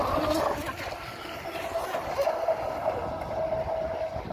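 Radio-controlled model speedboats running on a pond: a steady high motor whine over the hiss of water spray, louder in the first second as a boat passes close.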